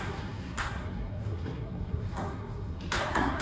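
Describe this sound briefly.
Table tennis ball clicking against paddles and the table during a rally.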